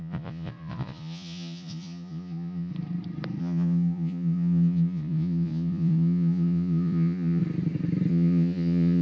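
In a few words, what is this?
engine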